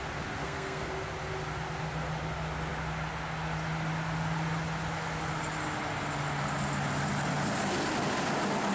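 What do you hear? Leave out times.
Electric freight train hauling container wagons passing close at speed. A steady low hum as it approaches.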